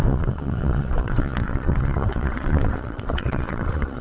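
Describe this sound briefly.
Mountain bike rolling fast down a wet gravel trail: heavy wind noise on the microphone over the rumble of tyres on loose stones, with frequent small clicks and rattles from grit and the bike.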